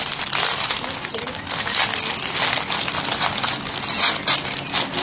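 Plastic wrapper of a sanitary pad pack crinkling and tearing as hands pull it open, irregular rustling with a few sharper crackles, the loudest about two seconds in and just after four seconds.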